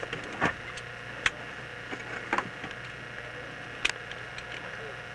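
A few light clicks and knocks, about four, scattered over a faint steady hum.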